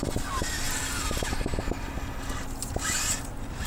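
SCX24-scale RC rock crawler with a prototype LGRP brushless motor climbing onto rocks: a faint motor whine that rises and falls in pitch, with scattered clicks and knocks as the tyres and chassis go over the stones.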